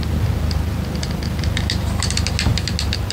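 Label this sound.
plastic housing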